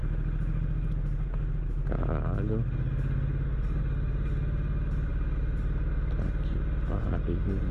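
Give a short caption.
Ducati XDiavel S's Testastretta V-twin running steadily at low city speed.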